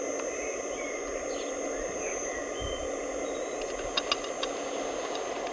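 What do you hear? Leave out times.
Hydraulic pump of a radio-controlled Scania hook-lift truck running steadily with a high whine while it tips its loaded container.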